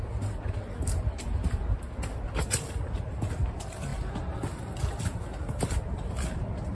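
Footsteps on a dirt and grass garden path, about two steps a second, over a steady low rumble on the microphone.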